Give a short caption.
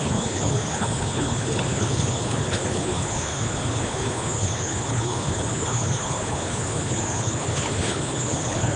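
Insect chorus of the forest.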